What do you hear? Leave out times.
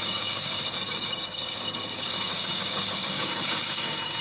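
Metal lathe turning a truck wheel hub as the cutting tool shears off metal chips: a steady scraping hiss with a thin high whine.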